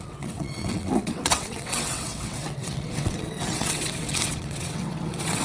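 Cardboard product box being handled and worked open: irregular crinkling, scraping and rustling of the packaging as it is turned and pulled at.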